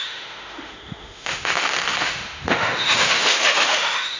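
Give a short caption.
Pyro Diablo Witch's Magic Candle roman candle firing its balls one after another.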